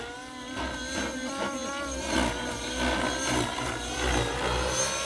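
GAUI NX7 radio-controlled helicopter in 3D flight: a steady drivetrain whine over a low rotor thrum, its pitch wavering up and down as the helicopter manoeuvres.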